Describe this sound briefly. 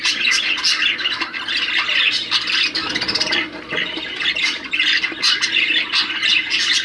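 A flock of budgerigars chattering: many short chirps and squawks overlapping without a break.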